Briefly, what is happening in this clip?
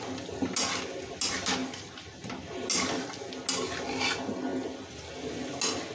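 Chicken pieces sizzling in hot oil in a kadhai.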